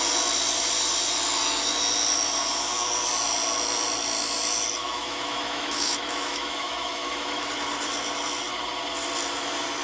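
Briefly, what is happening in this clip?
Wood-turning lathe running steadily while a small hand-held turning tool cuts a spinning wooden bobbin's flange. The cutting comes in several stretches of scraping hiss that start and stop over the motor hum.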